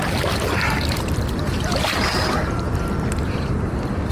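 Water sloshing and dripping off a large white sturgeon as it is lifted out of the river by hand, with a splash about two seconds in, over a steady low rumble.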